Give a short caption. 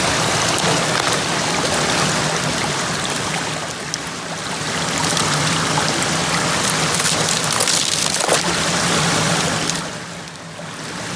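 Mountain creek running over rocks.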